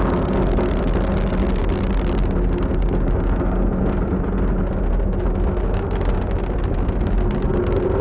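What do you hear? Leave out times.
Falcon 9 rocket's first stage, its nine Merlin engines firing during ascent.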